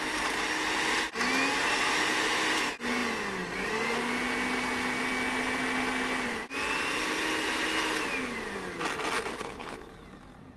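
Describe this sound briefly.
Countertop blender motor running flat out on a jar packed with toilet paper, a loud whine whose pitch sags and recovers, with four brief cutouts.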